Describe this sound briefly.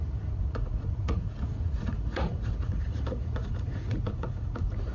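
Plastic housing and parts of a cheap ratcheting bar clamp being handled and fitted back together, with a small screwdriver driving the housing screws: scattered light clicks and knocks with a few sharper taps. A low steady hum runs underneath.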